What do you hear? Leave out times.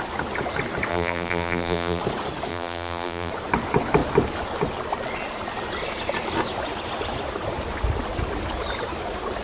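Chef's knife chopping vegetables on a bamboo cutting board.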